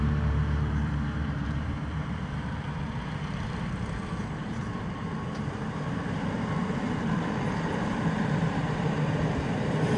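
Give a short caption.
Claas tractor running under load as it mows grass with a front-mounted disc mower, a steady engine and cutter noise that grows louder as the machine comes up close.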